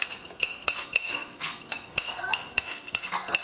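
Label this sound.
cutlery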